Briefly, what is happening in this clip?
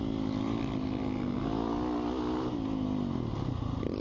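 Dirt bike engine at full race pace, revving up and dropping back over and over as the throttle is worked around the track.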